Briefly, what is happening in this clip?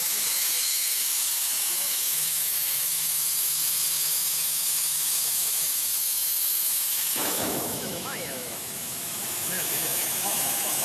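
CNC plasma cutter torch cutting 10 mm mild steel: the plasma arc gives a loud, steady hiss, with a faint steady hum underneath.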